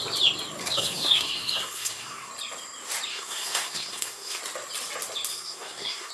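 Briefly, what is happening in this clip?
Chicks peeping.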